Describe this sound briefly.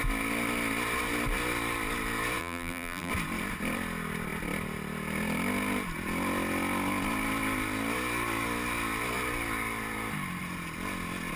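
Dirt bike engine running under load on a rocky climb, its revs rising and falling with the throttle. A few sharp knocks stand out.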